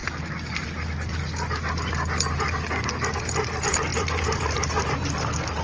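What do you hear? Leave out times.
Dogs panting as they walk on leash, with scattered light clicks.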